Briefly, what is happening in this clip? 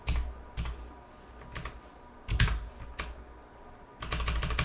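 Typing on a computer keyboard.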